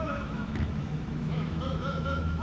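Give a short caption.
Outdoor football kickabout: players' distant shouts and calls, with a few sharp thuds of the ball being kicked, over a steady low hum.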